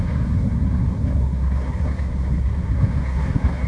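Steady low rumble of a sailboat's inboard engine running as the boat motors at about five knots, with water rushing along the bow.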